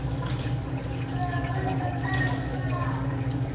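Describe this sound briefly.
Steady hum of a saltwater reef aquarium's pumps.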